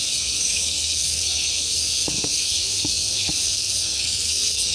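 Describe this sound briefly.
Insects droning steadily at a high pitch, with a faster pulsing shimmer at the very top, and a dozen or so scattered sharp clicks.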